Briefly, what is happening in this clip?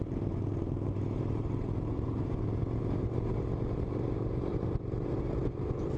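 Nissan Skyline R32 GT-R's twin-turbo straight-six running on the move, with heavy wind and road noise on a camera mounted outside the car.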